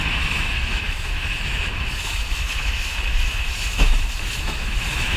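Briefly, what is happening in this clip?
Fireball racing dinghy under sail in choppy water: a steady wash of water rushing past the hull mixed with wind rumbling on the camera's microphone, broken by a few sharp knocks as the bow slaps into waves.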